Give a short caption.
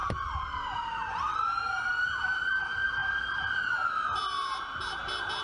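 Police car sirens wailing: one slow rising and falling tone.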